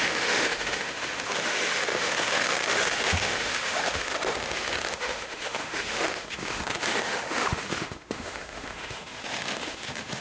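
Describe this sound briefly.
Latex twisting balloons being twisted and handled: rubber rubbing and crinkling against rubber.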